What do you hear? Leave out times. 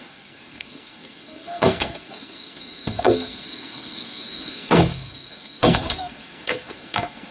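A series of about ten sharp, irregularly spaced knocks, like blows struck by hand or with a tool.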